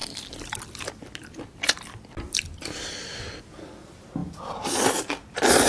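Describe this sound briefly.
Close-up eating sounds: chewing and smacking on jjapaghetti noodles, steak and crunchy kimchi, with chopsticks clicking on the plate.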